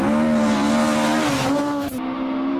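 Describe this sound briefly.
Rally car engines at full throttle on a loose gravel stage, revs climbing and dropping again and again through gear changes and lifts for corners. Several cars are heard in turn, each cut off abruptly.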